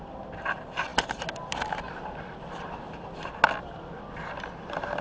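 Scattered clicks, knocks and rustles of things being handled, with one sharper click a little past halfway, over steady store background noise.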